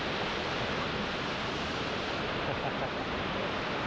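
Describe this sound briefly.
Waterfall pouring close to the microphone: a loud, steady rush of falling water.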